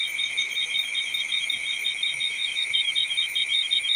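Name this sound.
cricket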